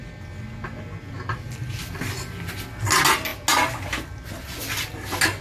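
Stainless steel dog bowl and a metal chain clanking as a dog eats from the bowl, with several irregular clanks, the loudest about three seconds in and another near the end.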